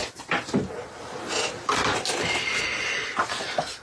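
Cardstock sheets being handled and slid over a craft mat: light paper rustling and sliding with a few small taps, the sharpest knock about one and a half seconds in.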